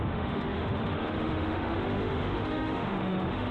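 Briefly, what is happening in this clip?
Small single-cylinder dirt bike engine running close up under a varying throttle, its pitch rising and falling as the bike speeds up and eases off along the trail. Heavy wind and riding noise lies over it.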